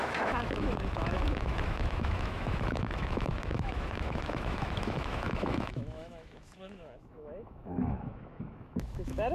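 Heavy steady rain, dense drops pattering close to the microphone. About five and a half seconds in it cuts to a quieter stretch with faint voices.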